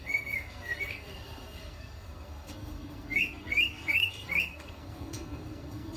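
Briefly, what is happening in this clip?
Zebra finches calling over and over.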